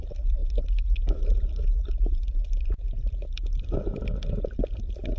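Underwater water sound: a steady low rumble with bubbling, gurgling water and many scattered small clicks.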